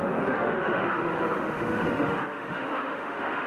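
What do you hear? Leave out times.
Jet engines of a formation of military jets flying overhead.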